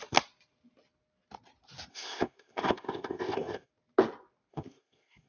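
A boxed trading-card product is slid out of its clear plastic case and handled, with cardboard and plastic rubbing and scraping in short strokes around two and three seconds in. A sharp tap comes just after four seconds.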